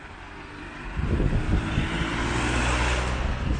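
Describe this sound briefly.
A car passing close by.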